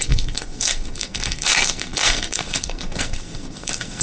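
A trading-card pack's wrapper crinkling and tearing as it is opened by hand, with a string of short crackles, the loudest two about a second and a half and two seconds in.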